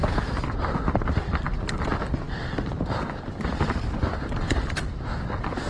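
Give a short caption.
Mountain bike descending a rough trail at race pace: tyres on dirt and rock under a constant clatter of chain and frame, with many sharp knocks.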